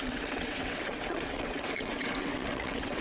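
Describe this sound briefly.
Giant Fathom 2 hardtail mountain bike rolling fast over a rocky, gravelly dirt trail: tyre noise on loose stones with constant small clicks and rattles from the bike, over a steady hum.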